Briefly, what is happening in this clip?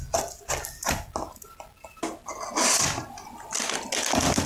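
A cardboard dessert-mix box being cut and torn open with a knife, giving scattered sharp clicks and tearing.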